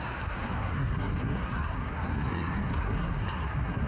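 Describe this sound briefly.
Steady outdoor riverbank noise of wind and water.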